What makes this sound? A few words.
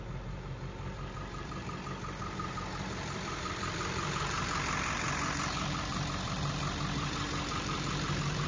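diesel engine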